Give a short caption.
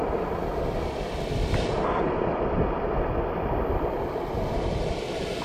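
Rushing water and heavy rain: runoff gushing from a concrete drain outlet into a swollen, muddy stream. It makes a steady rushing noise with an uneven low rumble beneath.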